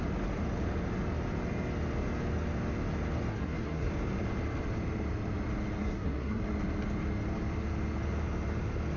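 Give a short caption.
Can-Am Maverick X3 side-by-side's turbocharged three-cylinder engine running at a steady cruise.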